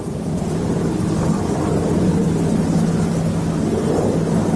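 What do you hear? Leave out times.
Loud, steady low rumble with a droning hum that swells and fades several times; no sharp blasts stand out.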